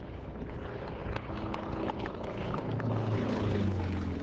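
Single-engine propeller aerobatic plane flying past. Its engine grows louder, then drops in pitch near the end as it goes by.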